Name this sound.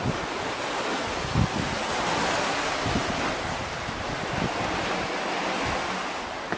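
surf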